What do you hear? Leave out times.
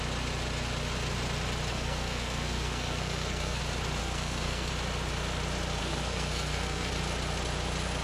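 Woodland Mills HM126 portable bandsaw mill running, its 14 hp engine held steady while the band blade rips through a white cedar slab.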